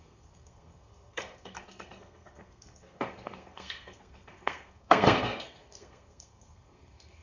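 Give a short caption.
Scattered knocks and clatters as a wet wheel and tyre are handled and turned around on a wheel stand.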